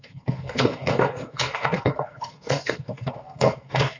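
Hands tearing open trading card packs and handling the cards: wrapper crinkling and tearing with quick rustles and sharp snaps, starting about half a second in.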